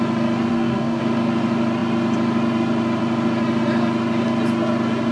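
Diesel engine of an M113-family tracked mortar carrier idling with a steady drone.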